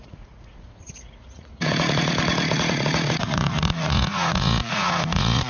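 Vintage Stihl 031 two-stroke chainsaw, fitted with two stacked carburetors, starts abruptly a little over a second in, running steadily and then revved up and down several times.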